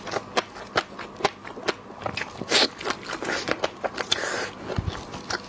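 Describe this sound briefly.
Close-miked eating of large prawns: lips sucking at a prawn head and chewing roe-topped prawn meat, with a constant patter of small wet clicks and crackles from shell and roe.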